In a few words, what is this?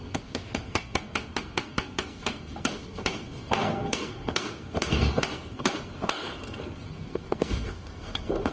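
hammer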